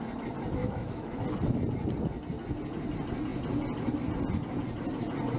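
Fowler B5 steam road locomotive on the move, a steady low rumble of its engine and running gear that grows a little louder as it draws near.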